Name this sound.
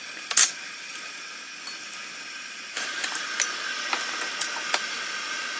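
kitchen appliance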